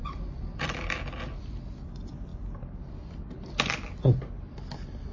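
Plastic LEGO pieces clicking and clattering as minifigures and a brick-built spaceship are handled and pressed together on a baseplate, with a few sharp clicks.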